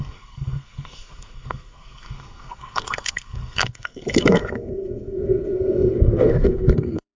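Water sloshing and gurgling, with a few sharp knocks about three to four and a half seconds in. A steady low tone and rumble follow and cut off suddenly near the end.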